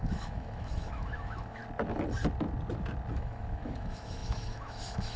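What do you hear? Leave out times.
A small fishing boat with a steady mechanical hum over a low rumble, and a few light knocks scattered through.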